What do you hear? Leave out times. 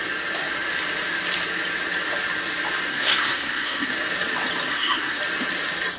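Dishes being hand-washed in a stainless steel kitchen sink: scattered clinks and knocks of crockery against the sink and a plastic tub.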